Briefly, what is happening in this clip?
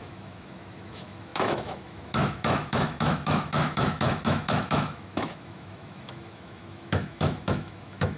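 Hammer striking a screwdriver held against the clutch pulley of a car A/C compressor.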